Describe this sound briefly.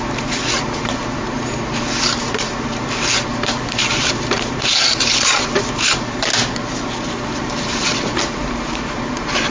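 1983 Topps baseball cards being flipped through by hand, one card at a time, each card flicking and sliding off the stack. This gives irregular light clicks.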